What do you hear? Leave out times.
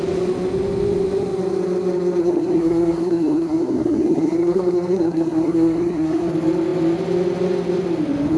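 ZMR250 mini quadcopter's brushless motors and propellers whining in flight.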